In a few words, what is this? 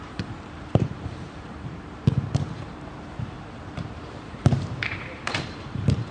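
thumps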